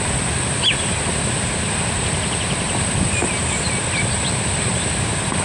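Wading birds calling over steady outdoor hiss: one short, sharp call falling in pitch about half a second in, then a faint run of quick short notes about two and a half to three and a half seconds in.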